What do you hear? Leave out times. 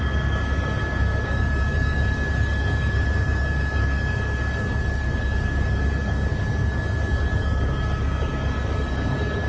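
Helicopter heard from inside the cabin while landing and settling on the pad: a steady deep rotor and engine drone with a steady high turbine whine over it.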